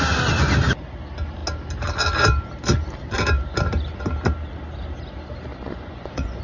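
Ryobi cordless drill running under load as it widens a bolt hole in a metal bracket, cutting off about a second in. Then a few light knocks and scrapes as the pad's bolts are worked into the enlarged holes.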